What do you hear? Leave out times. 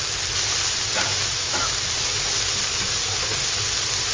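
Smashed ground-beef patties sizzling on a hot flat-top griddle, a steady frying hiss.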